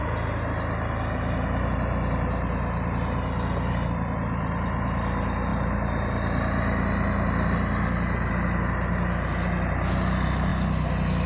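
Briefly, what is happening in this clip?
Scania 113H 320 truck's diesel engine running steadily under load as the tractor-trailer drives off on a test run, now moving in gear after its high/low range-change servo was repaired.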